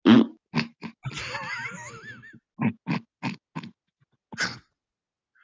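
Men laughing hard in broken, wheezy bursts: a wavering high laugh early on, then a run of short laughs about three a second.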